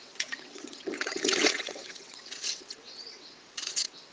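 Water splashing and dripping in a large iron wok as raw bananas are rinsed and handled in it, in a few short bursts, the loudest about one and a half seconds in. A bird chirps short rising notes again and again.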